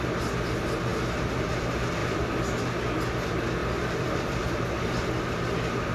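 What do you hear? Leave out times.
Steady mechanical hum and whir of a running appliance motor, unchanging throughout, with a few faint ticks.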